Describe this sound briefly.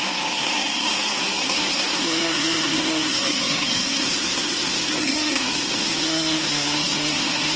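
Gas-powered Stihl Farm Boss two-stroke chainsaw pull-started: a few loud uneven bursts as the cord is pulled.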